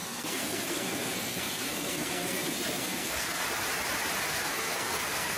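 Steady rush of a small waterfall cascading over rocks, becoming louder and fuller about three and a half seconds in.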